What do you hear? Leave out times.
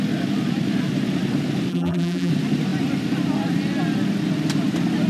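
Several sport motorcycles idling together in a loud, steady hum, with a few short louder spikes, alongside passing street traffic.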